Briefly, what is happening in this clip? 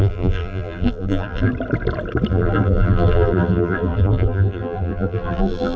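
Water churning against the microphone.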